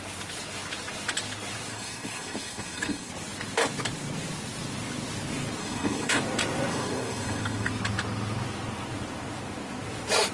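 Whiteboard eraser rubbing across a whiteboard, wiping it clean, with a few sharp knocks against the board, the loudest about three and a half seconds in. A short scuff near the end.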